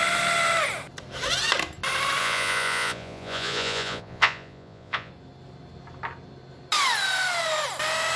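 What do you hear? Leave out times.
Corded electric drills boring holes into wooden slats in a series of short trigger pulls, the motor whine rising as each run starts and falling away as it stops.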